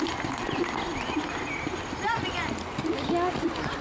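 A pony's hooves trotting on sand arena footing: soft, irregular hoofbeats, with faint voices in the background.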